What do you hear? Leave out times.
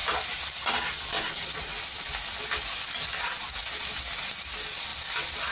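Garlic and sliced onions sizzling in hot oil in a non-stick frying pan.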